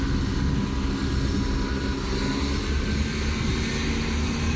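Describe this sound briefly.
Class 168 diesel multiple unit pulling away and passing close.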